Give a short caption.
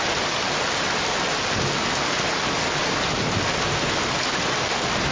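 Steady rain falling on a parking lot, an even hiss of drops with a few soft low rumbles.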